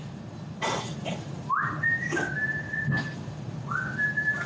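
A person whistling two phrases, each sliding up into a high held note and stepping between two close pitches. Sharp knocks sound about a second in and again around three seconds in.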